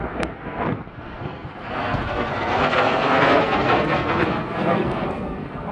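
Jet engine noise from a North American F-86 Sabre and a Hawker Hunter flying past together: a rushing noise that swells about two seconds in, is loudest a second or two later, then eases as the jets draw away.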